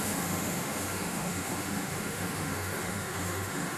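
Chopped onions sizzling in hot oil in a stainless steel pan, a steady hiss over a low, steady hum.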